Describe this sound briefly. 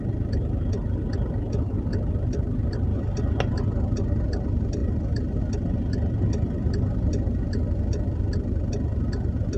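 A car's turn-signal indicator ticking steadily inside the cabin, over the low rumble of the car's engine as it idles and creeps in slow traffic.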